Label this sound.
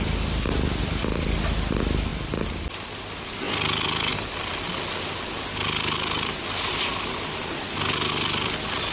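cat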